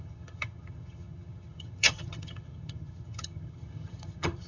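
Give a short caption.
Hand tools clicking and clinking on the valve gear of a stopped Detroit Diesel 6-71 as it is barred over and the exhaust-valve lash is checked. The sharp metal clicks come at irregular intervals over a steady low hum.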